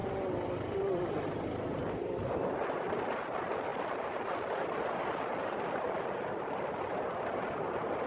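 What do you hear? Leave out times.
Motorcycle riding at speed: a steady rush of wind and road noise over the engine.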